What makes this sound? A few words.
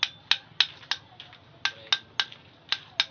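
metal tapping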